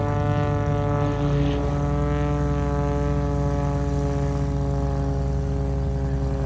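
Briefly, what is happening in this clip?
MXS-RH aerobatic monoplane's piston engine and propeller running steadily in flight.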